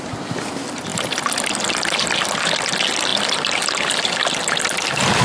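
Small stream of water trickling and splashing over rocks, growing louder from about a second in.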